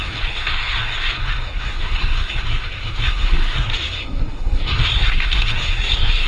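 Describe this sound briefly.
Mountain bike riding down a dirt trail as heard on an action camera: wind buffeting the microphone over the hiss of tyres on dirt and the rattle of the bike, with a couple of sharp knocks over bumps.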